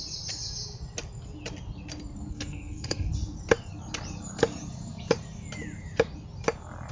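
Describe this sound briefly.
Machete blade chopping and paring at the corm of a lakatan banana sucker.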